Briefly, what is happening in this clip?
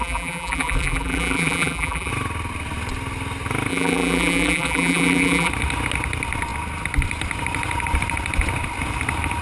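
Dirt bike engine running on a rocky single-track climb, its revs rising and falling, with clatter from the bike over the rough ground.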